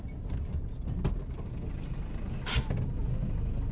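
Heavy truck's diesel engine running with a low rumble, heard from inside the cab as the lorry creeps across a soft, muddy sugar-beet field. Scattered knocks and rattles come through, and a brief sharp hiss sounds about two-thirds of the way in.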